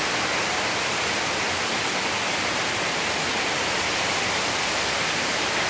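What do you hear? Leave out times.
Steady, even hiss with no change in level and no other sound standing out.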